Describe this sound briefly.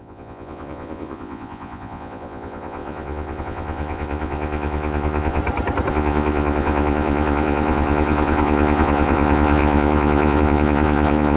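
Boat engine running steadily with a fast, even pulsing.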